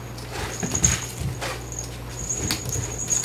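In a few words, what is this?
cat paws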